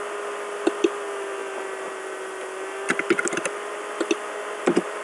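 Scattered clicks from a computer keyboard and mouse: two at about half a second in, a quick run of keystrokes about two and a half seconds in, and the sharpest click near the end, over a faint steady hum.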